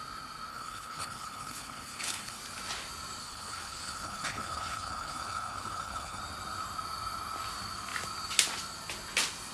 Sound effects > Objects / House appliances
Light Sizzle
sizzling in a pan. Iphone recording
Cooking, pan, stove, tortilla, water